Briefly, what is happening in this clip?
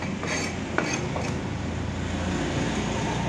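A large knife slicing shark flesh on a wooden chopping block, with a few sharp knocks of the blade on the wood. A steady traffic rumble runs underneath, with a few short horn toots.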